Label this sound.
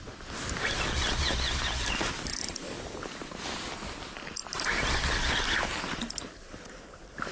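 fish splashing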